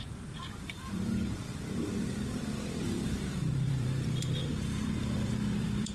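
A vehicle engine running nearby, its low hum shifting in pitch, with a few faint sharp ticks.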